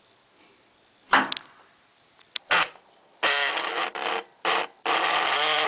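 A small lit charge goes off with one sharp bang, followed by a couple of small pops. From about halfway on, a high-voltage spark gap arcs between two metal electrodes with a loud crackling buzz, first in short bursts and then without a break.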